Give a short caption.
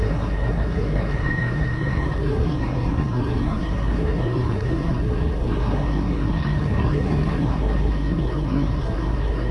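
Agusta AW119 helicopter's single Pratt & Whitney PT6B turboshaft engine and rotor heard from the cockpit, spooling up from ground idle to flight rotor speed.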